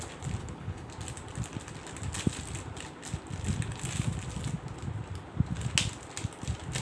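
Scissors cutting through a plastic mailer bag, with the plastic crinkling and rustling as it is handled and a few sharp snips. Under it runs an irregular low rumble on the microphone.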